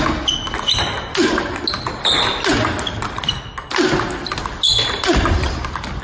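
Table tennis multi-ball drill: a steady run of sharp clicks as balls are fed, bounce on the table and are hit back with forehand drives, with a new ball about every second, along with thuds of footwork on a wooden floor.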